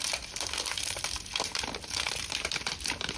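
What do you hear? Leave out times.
Thin plastic food packets crinkling and tearing as they are opened and squeezed out over a pot of simmering broth.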